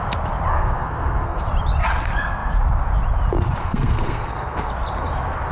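Footsteps on a grass lawn with a steady low rumble of wind and handling on the microphone, and a short voiced sound about three and a half seconds in.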